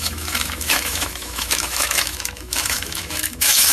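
Gift-wrap paper crinkling as hands unfold it and pull it off a package, with a louder rip of the paper about three and a half seconds in.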